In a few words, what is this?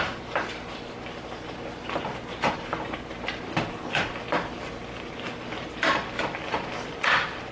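cooking pot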